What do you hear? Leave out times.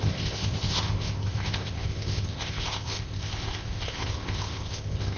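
Seasoned ground beef being mixed, giving soft irregular squelching and patting, over a steady low rumble.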